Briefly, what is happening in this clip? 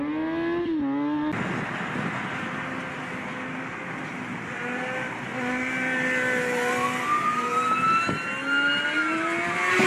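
Motorcycle engine running steadily.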